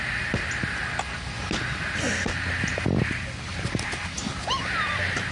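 A handful of sharp, isolated clicks or taps, the loudest about one and a half seconds in, over a steady faint outdoor hiss, with a short rasping sound a little past the middle.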